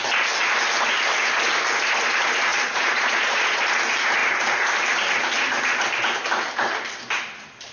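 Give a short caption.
The final chord of the piano sonata's first movement dies away on a grand piano.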